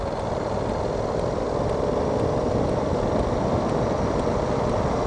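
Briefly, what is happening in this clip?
Motorcycle engine running while riding.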